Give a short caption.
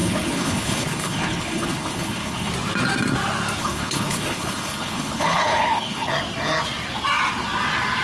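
Chickens clucking and calling on and off in short separate calls, with a few sharp knocks.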